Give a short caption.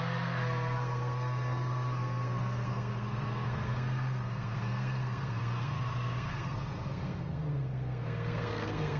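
Snowmobile engine running under throttle as the sled pulls away and picks up speed.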